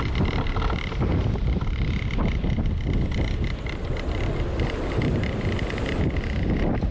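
Strong gusting storm wind buffeting the microphone: a loud, uneven rumble that rises and falls with the gusts, with a thin steady whistle through the first half.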